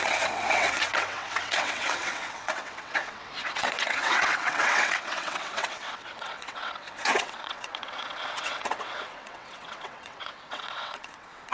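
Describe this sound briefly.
Skateboard wheels rolling over pavement, with many sharp clacks of the board popping and landing during tricks.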